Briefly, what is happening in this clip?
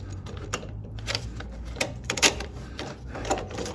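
Irregular clicks and light metallic taps of a new carburetor and its throttle linkage rods being handled and slid onto the mounting studs of a Honda GCV160 mower engine. A steady low hum runs beneath.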